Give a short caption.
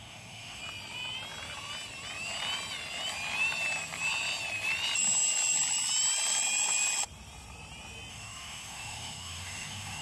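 Plastic toy truck pushed by hand along a concrete wall. Its wheels rolling on the rough top give a whirring whine that wavers up and down in pitch with the push. The whine stops and restarts abruptly several times.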